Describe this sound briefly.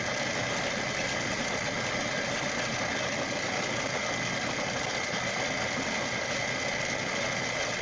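Milling machine running a gold-coated end mill through the aluminium of an AR-15 lower receiver, a steady cutting noise with a constant high whine. The cut is machining a flat seat for a tensioner grub screw.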